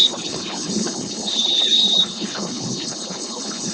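Referee's whistle: the end of one steady blast right at the start, then a second short, steady blast about one and a half seconds in, over a constant high hiss.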